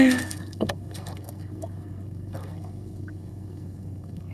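Water sloshing gently against an outrigger boat's hull, with small splashes from snorkelers swimming beside it and a steady low hum underneath. A brief voice-like call comes at the very start.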